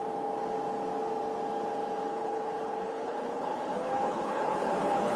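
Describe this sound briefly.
A 1-horsepower electric blower motor running slowly through a router speed controller.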